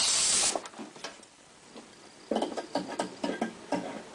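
A short burst of compressed-air hiss, about a second long, as the air line is disconnected from the ink pump's air motor, cutting off suddenly. Then a run of light metal clicks and knocks from handling the fitting.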